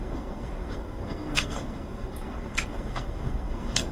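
A person eating rice by hand close to the microphone: scattered soft clicks, about five of them, from chewing and fingers working the rice, over a low steady hum.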